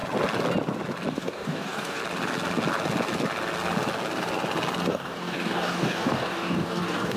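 Light two-bladed helicopter hovering, its rotor beating and engine humming steadily.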